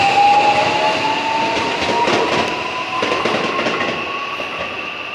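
JR West 521 series electric multiple unit accelerating away, its IGBT-VVVF inverter traction motors whining with a steadily rising pitch that fades as the train recedes. A few wheel clicks over rail joints come in the middle.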